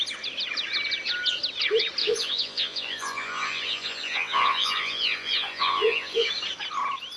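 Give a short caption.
Many birds chirping and calling together in a dawn chorus, a dense run of quick high chirps and sweeping calls with a few lower whistled notes.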